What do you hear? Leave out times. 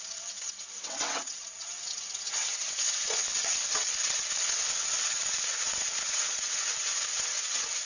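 Garlic paste and bay leaves sizzling in hot oil in a kadhai while a steel spatula stirs them, knocking against the pan a few times.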